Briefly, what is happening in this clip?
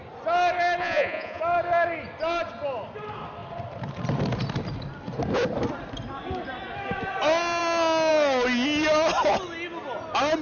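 Dodgeball game in a large gymnasium: balls bouncing and smacking on the hardwood floor amid players' echoing shouts.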